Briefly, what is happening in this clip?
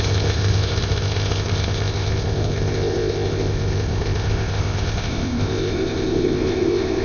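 Straight-piped Porsche 911 GT3 RS's naturally aspirated 4.0-litre flat-six idling loudly and steadily.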